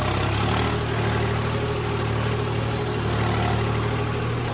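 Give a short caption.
Tractor engine running steadily at idle.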